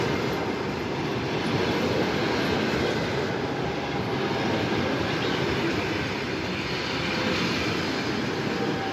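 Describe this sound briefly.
Russian passenger train coaches rolling slowly past as the train departs the station: a steady rumble of steel wheels on the rails with a clickety-clack over the rail joints.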